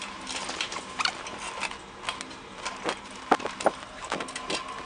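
Irregular metallic clicks and taps from an Allen key working the screws of a flat knitting machine's metal side support, loosening them so the support can be raised.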